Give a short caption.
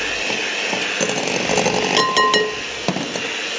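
Electric hand mixer running steadily, its beaters creaming melted butter and sugar in a glass bowl.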